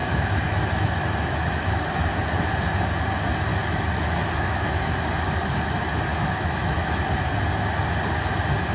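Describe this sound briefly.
Rebel Crusher mobile jaw crusher running steadily as it crushes concrete blocks: a continuous heavy mechanical din with a steady engine drone.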